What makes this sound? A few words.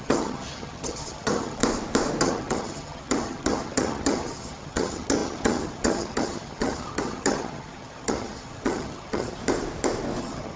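stylus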